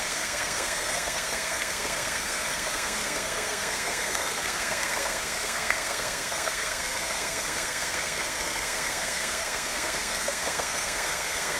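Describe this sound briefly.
Mountain stream and waterfall: a steady, even rush of running water.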